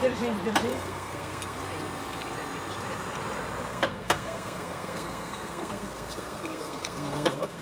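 Electric wheelchair platform lift on a van running with a steady hum as it raises a wheelchair, with sharp clicks about one second and about three and a half seconds in.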